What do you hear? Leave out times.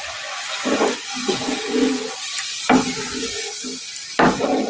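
Yogurt and green-chili mixture poured into a hot pan of frying chicken.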